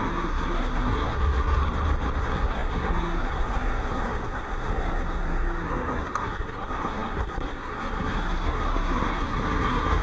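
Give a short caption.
Onboard sound of a racing kart at speed, its engine running hard over heavy wind rumble on the microphone.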